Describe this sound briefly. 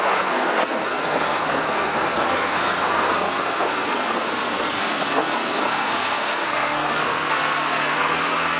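Quad bike (ATV) engine running while riding a rough dirt and mud track, heard from a camera on the bike.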